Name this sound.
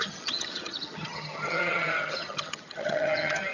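sheep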